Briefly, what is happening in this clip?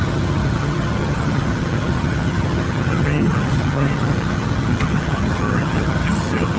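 Car engine idling steadily under a low hum, with faint voices in the background.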